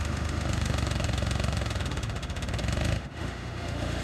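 Tractor diesel engines running with a steady low chugging. The sound drops sharply for a moment about three seconds in, then goes on a little quieter.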